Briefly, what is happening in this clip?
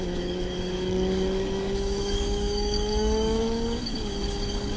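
Kawasaki Z900 inline-four with a full aftermarket exhaust, cruising on the highway with wind buffeting the microphone.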